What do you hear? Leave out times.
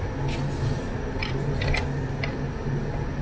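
A disassembled 18 V cordless-tool battery pack being handled.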